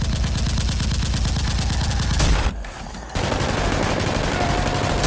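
Rapid automatic gunfire in two long bursts of a couple of seconds each, with a short break about two and a half seconds in.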